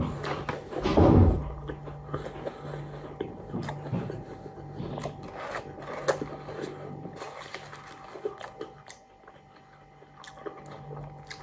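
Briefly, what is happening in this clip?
Close-up biting and chewing of a burger, with the paper wrapper crinkling in the hands.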